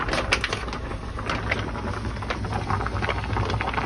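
Plastic meal-kit pouch crinkling and crackling as it is handled, opened and squeezed, in irregular small clicks that are densest in the first second.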